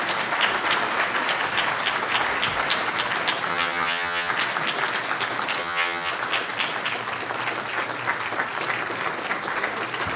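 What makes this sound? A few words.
audience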